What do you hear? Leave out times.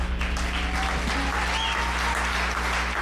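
A woman's last held sung note.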